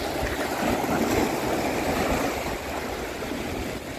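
Small sea waves washing and splashing against the boulders of a rock breakwater, a steady rush that swells and eases.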